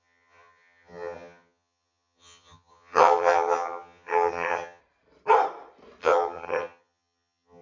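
Pit bull barking in a string of loud, deep barks, a quieter one first, four loud ones in the middle and a softer one near the end. It is guard barking, at something the dog heard outside.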